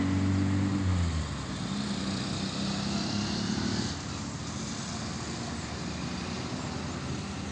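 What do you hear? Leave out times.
A motor vehicle passing on the nearby road.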